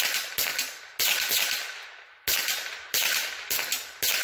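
Rossi RS22 semi-automatic .22 LR rifle firing 40-grain Federal Premium Hunter Match rounds: about seven shots, roughly two a second with a pause of about a second near the middle, each cracking and echoing briefly. The blowback action cycles every round, feeding the next without a hitch.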